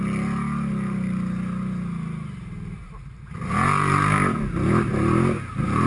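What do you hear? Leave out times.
Can-Am 1000 ATV's V-twin engine driven through deep slough water.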